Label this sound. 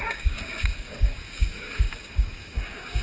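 footsteps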